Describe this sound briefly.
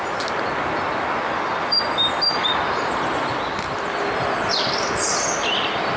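Outdoor background noise with birds chirping now and then.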